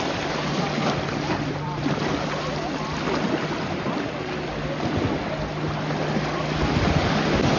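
Small sea waves washing at the shoreline, with wind buffeting the microphone. A faint steady low hum runs under it for much of the time and stops shortly before the end.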